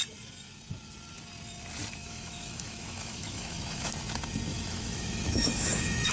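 Electric band saw running with a steady low hum, its blade giving a shrill screech as it cuts through frozen fish right at the start and again near the end. Scattered knocks from frozen fish pieces being handled on the steel table come in between.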